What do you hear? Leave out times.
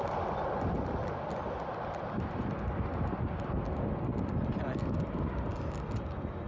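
Road train overtaking a bicycle at close range.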